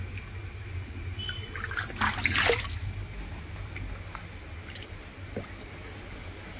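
Shallow water in a basin trickling and sloshing as a freshly caught fish moves in it, with one louder splash about two and a half seconds in.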